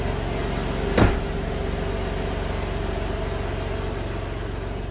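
BMW M3 (G80) S58 twin-turbo straight-six idling steadily, heard from inside the cabin. One sharp knock sounds about half a second in.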